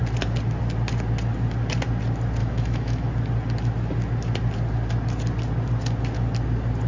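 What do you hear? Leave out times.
A holographic tarot deck being shuffled by hand: a quick, steady patter of cards clicking and sliding against each other, over a steady low hum.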